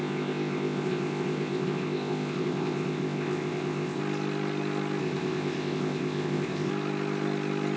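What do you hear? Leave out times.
Aquarium pump running with a steady electric hum of several even tones over a faint hiss.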